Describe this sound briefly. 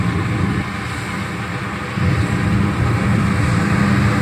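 John Deere combine harvester running while cutting wheat: a steady engine drone that grows louder as the machine comes closer.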